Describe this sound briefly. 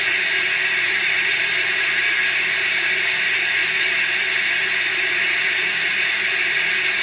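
Steady, unchanging shaped noise, a constant hiss and whir that does not vary in level or colour, the kind of masking noise a subliminal audio track is built on.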